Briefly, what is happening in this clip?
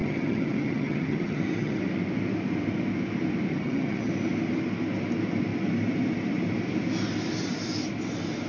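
Automatic car wash heard from inside the car: hanging cloth strips rubbing and slapping over the car over a steady rumble of the wash machinery.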